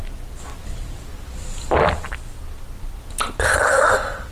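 A man downs a shot of soju and then lets out a sharp, breathy exhale through the mouth, the loudest sound, about three and a half seconds in. A shorter breath comes about two seconds in.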